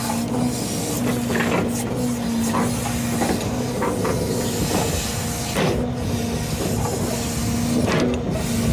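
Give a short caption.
Log truck engine running steadily to power the grapple loader's hydraulics, with about six sharp knocks and clunks from logs being gripped and set down on the rail car's load.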